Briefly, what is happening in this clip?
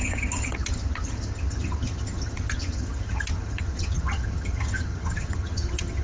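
Scattered light clicks at irregular intervals, a few sharper and louder than the rest, over a low steady hum. These are the Kensington SureTrack wireless mouse being handled and its buttons clicked.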